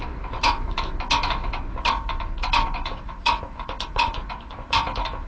Composite 4 contact microphones recording of a street light pole with some loose wires tumbling polyrhythmically inside. During stronger gushes of wind, the pole is vibrating more and the wires inside begin screeching loudly.